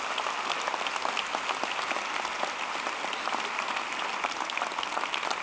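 Large audience applauding steadily: a dense, even clapping of many hands.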